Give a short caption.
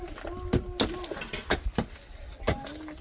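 Pickaxes striking hard, stony earth.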